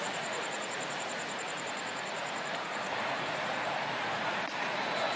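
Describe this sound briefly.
Steady murmur of a ballpark crowd.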